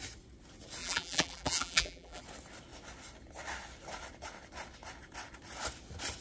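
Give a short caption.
1991-92 Fleer basketball cards being handled and sorted, with irregular light clicks and rubbing of card stock.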